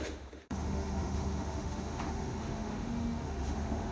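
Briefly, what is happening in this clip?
Volvo EC210B hydraulic excavator's diesel engine running under load while it digs and swings soil, with other excavators working nearby, a low steady rumble and scattered knocks of bucket and clods.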